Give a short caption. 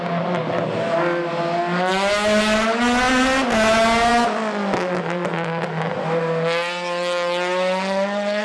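Race-prepared hatchback engines revving hard, their pitch climbing and dropping over and over with throttle and gear changes.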